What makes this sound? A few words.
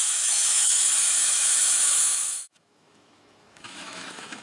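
circular saw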